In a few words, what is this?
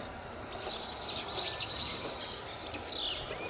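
bird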